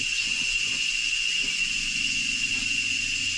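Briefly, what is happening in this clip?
Steady high-pitched drone of rainforest insects, one unbroken tone, with a few sharp clicks and knocks.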